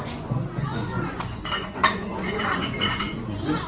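Tableware clinking, with one sharp clink about two seconds in, over people talking in the background.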